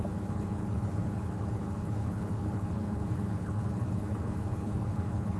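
Steady low rumble of a safari vehicle's engine idling, with a faint constant hum over it.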